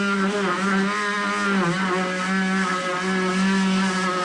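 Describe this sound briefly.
Ridgid JobMax 24-volt cordless multi-tool running under load while making a cut: a steady motor whine whose pitch wavers and dips as the blade bites.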